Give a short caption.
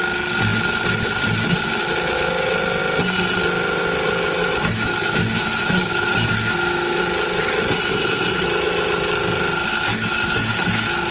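M3D Micro 3D printer running a print: its stepper motors whine as the print head moves.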